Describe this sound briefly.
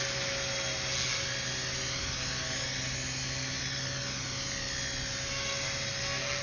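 Align T-Rex 250 electric RC helicopter in flight: a steady whine from its motor, gears and rotors, the pitch sliding up and down again and again as it manoeuvres. Wind noise runs underneath on the microphone.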